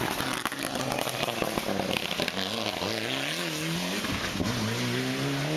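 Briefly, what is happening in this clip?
Turbocharged four-cylinder engines of Mitsubishi Lancer Evolution rally cars at full throttle on a gravel stage, the engine note climbing and dropping through gear changes.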